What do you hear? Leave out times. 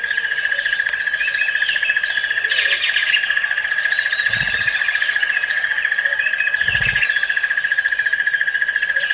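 Birds chirping and calling over a steady high-pitched tone.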